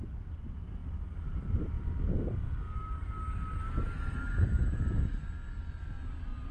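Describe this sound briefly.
Motor and propeller of a depron foam KFm4 'UFO' radio-controlled model plane whining in flight.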